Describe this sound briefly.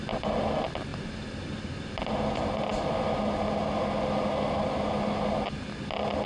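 Steady airliner cabin noise in cruise: the jet engines and the rush of air over the fuselage.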